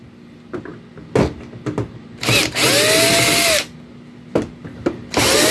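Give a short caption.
Cordless drill-driver unscrewing three screws in turn.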